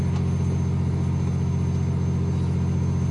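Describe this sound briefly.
A fishing boat's engine running steadily at a constant pitch, a deep even hum with a faint high whine above it.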